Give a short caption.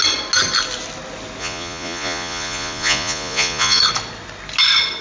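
Metal spoon clinking and scraping against a ceramic bowl while scooping up the last bits of dessert.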